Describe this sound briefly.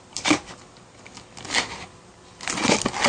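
Clear plastic shrink-wrap being torn off a small cardboard box and crumpled by hand.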